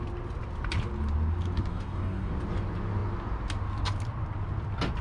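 A steady low rumble under a handful of sharp metal clicks and rattles from a hand truck and a key ring jangling on a wrist.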